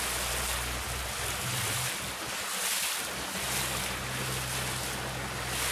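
Wind buffeting the microphone and choppy water rushing and splashing past a moving boat. Under it is the steady low hum of the camera boat's motor, which fades out for about a second midway and then comes back.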